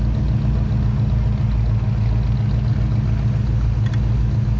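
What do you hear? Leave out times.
Engine of a 1947–53 Chevrolet Advance Design pickup running low and steady as the truck rolls slowly.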